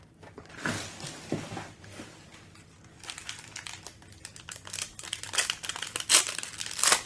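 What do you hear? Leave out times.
Foil-wrapped Panini Mosaic basketball card packs being handled and torn open by hand.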